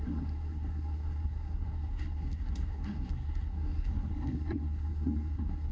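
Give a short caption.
Fishing boat's engine running steadily, a constant low drone with a steady hum over it, and scattered short knocks.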